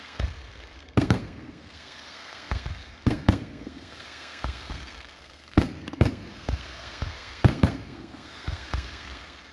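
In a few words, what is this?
fireworks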